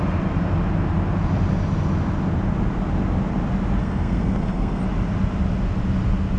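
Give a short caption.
Road traffic beside a street.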